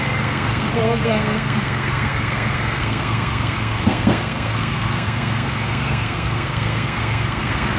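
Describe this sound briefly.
Small petrol engine driving a scuba air compressor, running steadily while it charges dive tanks.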